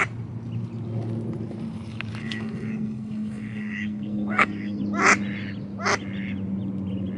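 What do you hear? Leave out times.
A hen duck with her ducklings gives short quacks at irregular intervals, several in quick succession at times, over a low steady hum. The calls are the kind a mother duck makes to her brood.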